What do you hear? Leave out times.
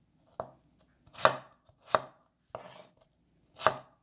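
Kitchen knife chopping green chili peppers on a wooden cutting board.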